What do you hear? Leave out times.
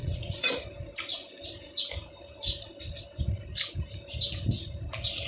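Spoon and fork clinking and scraping against a plate while eating rice and noodles, with chewing between the strokes.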